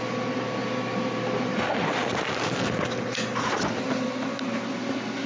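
Handling noise as the camera is picked up and swung around: about two seconds of rustling and several sharp knocks in the middle. A steady machine hum runs underneath.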